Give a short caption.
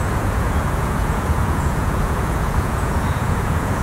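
Steady outdoor woodland background noise with a low rumble, and a few faint, brief high chirps scattered through it.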